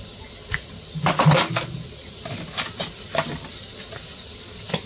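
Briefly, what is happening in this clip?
Scattered clicks, taps and knocks of hand tools and parts being handled while working on a motorbike, with a few low thuds, over a steady high insect drone.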